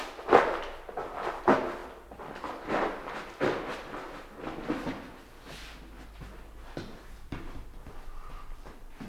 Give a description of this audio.
A person taking down a large (approx. 5 x 3 x 3 meter) bubble tent that was used for storing items in a nitrogen atmosphere. The bubble material (aluminum compound material) is cut to pieces, folded up and placed on a pallet truck with which it is pulled away later on. Floor protection from PVC Material is rolled up. Some parts made of wooden bars are dismantled. The space is cleaned with a broom, the waste taken out and the area is locked. Binaural recording. Recorded with a Sound Devices 702 field recorder and a modified Crown - SASS setup incorporating two Sennheiser mkh 20 microphones.